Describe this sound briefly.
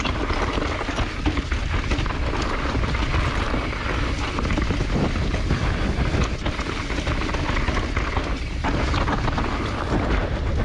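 Electric mountain bike descending fast over dirt and rocks: a steady low rumble of wind buffeting the camera microphone and tyres rolling over the trail.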